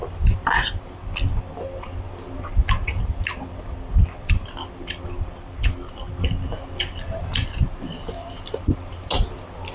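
Close-miked chewing of a sour Vietnamese lime: irregular wet mouth clicks and smacks, with one sharper click about eight and a half seconds in.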